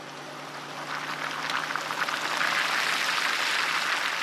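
Steady rushing noise with a low hum underneath, swelling to its loudest around the middle and then easing off.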